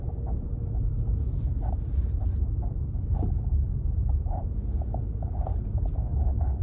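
Car cabin rumble from a car driving slowly, with scattered light pops and ticks at irregular intervals.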